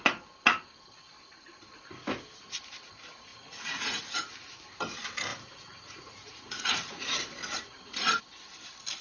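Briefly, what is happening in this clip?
Steel bricklaying trowel scraping and spreading cement mortar on bricks, in irregular bursts of gritty scraping broken by sharp taps of the blade against brick.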